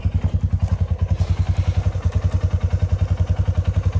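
Engine idling steadily with an even low beat of about ten pulses a second.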